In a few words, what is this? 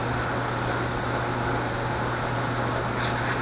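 room tone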